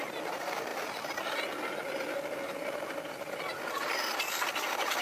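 A Sanriku Railway 36-200 series diesel railcar running, its sound sped up fivefold into a fast, dense mechanical clatter of engine and wheels on rail. It passes into a tunnel. A brief high tone sounds right at the start.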